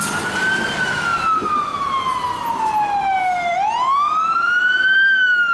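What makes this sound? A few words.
siren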